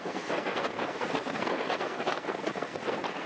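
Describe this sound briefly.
Wind buffeting the microphone beside a moving heritage passenger carriage, over the steady running noise of the train's wheels on the rails.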